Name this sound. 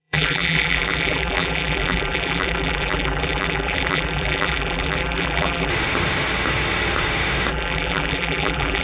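welding arc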